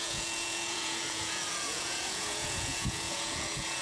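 Electric sheep shears running steadily with a constant hum while a sheep is clipped.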